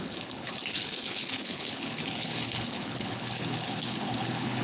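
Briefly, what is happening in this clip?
Shami kababs sizzling and crackling as they fry in oil in a pan.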